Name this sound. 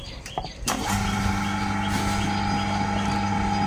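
potter's wheel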